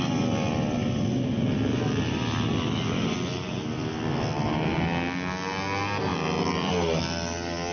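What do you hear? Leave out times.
Racing motorcycles lapping the circuit, several passing one after another, their engines revving high and shifting through the gears. The pitch rises and falls as each goes by.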